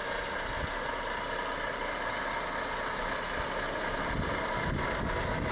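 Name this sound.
truck horn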